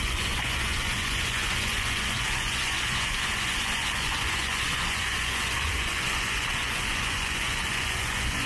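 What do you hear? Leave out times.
Outdoor city ambience on foot: a steady low rumble.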